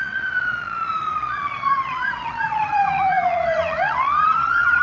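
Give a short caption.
Emergency vehicle sirens approaching.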